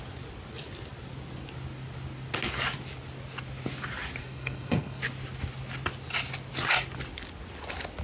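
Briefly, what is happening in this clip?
Hands handling plastic slime containers and craft packaging: irregular crinkling and scraping rustles with a few sharp clicks.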